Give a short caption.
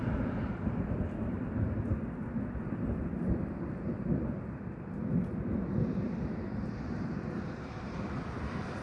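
Low rolling thunder rumbling on and off.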